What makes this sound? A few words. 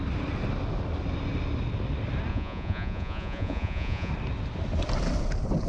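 wind noise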